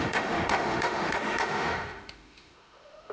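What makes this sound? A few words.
hammer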